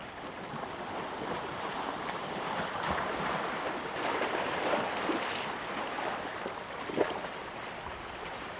烏石鼻, Taiwan - Waves and rocks
Waves and rocks, Thunder sound
Zoom H2n MS +XY